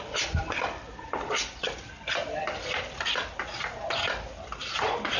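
Sandpaper rubbed by hand over a primed touch-up patch on a car bumper, making a quick, irregular run of short scratchy strokes, about two a second.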